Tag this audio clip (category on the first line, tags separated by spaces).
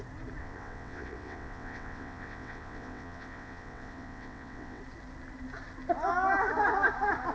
Soundscapes > Nature
data-to-sound modified-soundscape natural-soundscape nature phenological-recording